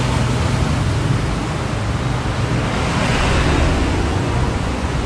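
Steady rushing background noise with a low hum underneath; no single event stands out.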